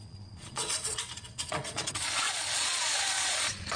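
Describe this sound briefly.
Metal clanks and knocks from a stainless exhaust crossover pipe being fitted up under a truck.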